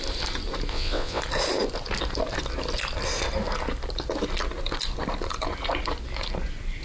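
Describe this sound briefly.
A person biting, tearing and chewing glazed chicken on the bone, heard up close: a continuous run of irregular wet mouth sounds and sharp crisp clicks.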